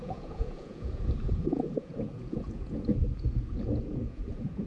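Muffled, irregular low rumbling and gurgling of shallow water moving over sand, heard from under the surface.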